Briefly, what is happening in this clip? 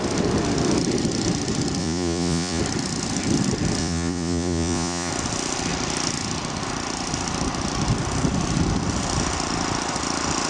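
A large radio-controlled Spitfire model's engine and propeller during a pass.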